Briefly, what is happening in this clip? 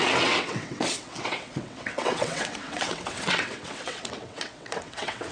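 Small plastic toy pieces being handled: scattered light clicks and knocks.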